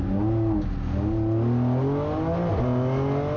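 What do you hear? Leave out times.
Porsche 911 Turbo S twin-turbo flat-six heard from inside the cabin at race pace. The note climbs in pitch in repeated pulls and drops back sharply at each shift.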